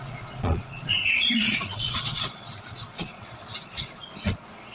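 Handling of a kitchen range hood's parts: a sharp knock under a second in, then a stretch of rubbing and scraping, then a few light clicks.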